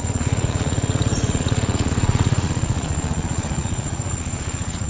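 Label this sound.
engine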